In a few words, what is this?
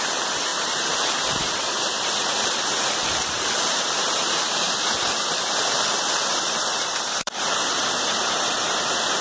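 waterfall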